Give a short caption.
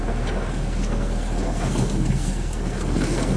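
Škoda Felicia driving over rough, overgrown ground, heard from inside the cabin: the engine runs steadily under frequent knocks and rattles.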